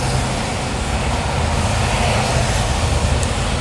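Steady low rumble of a lorry's diesel engine and road noise, heard inside the cab while moving slowly in traffic on a wet motorway.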